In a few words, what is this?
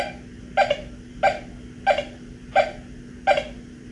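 metal detector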